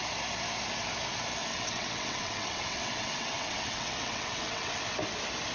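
Steady hum and hiss of a pan of curried watermelon rind cooking on a stove, with one light click near the end.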